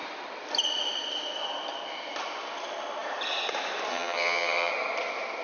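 Badminton rackets smacking shuttlecocks in a large indoor hall: three sharp hits, each followed by high steady squeaks, over a background of hall noise and faint voices.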